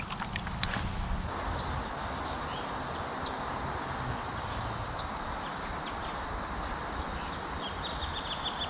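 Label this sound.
water splash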